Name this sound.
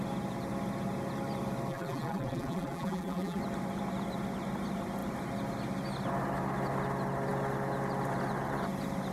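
motor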